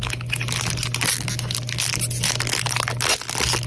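Foil wrapper of a Panini Mosaic soccer card pack crinkling and being torn open in the hands, a dense run of sharp crackles.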